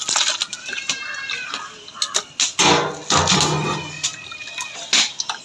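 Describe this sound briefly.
Raw chicken pieces dropped by hand into a large pot of spiced cooking liquid, splashing and plopping several times.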